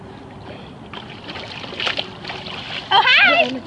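A swimmer splashing in pool water, with a few sharper splashes about two seconds in. Near the end a high-pitched voice calls out with a wavering pitch, louder than the splashing.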